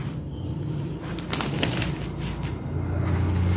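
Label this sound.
rumble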